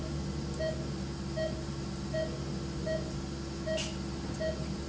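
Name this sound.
patient monitor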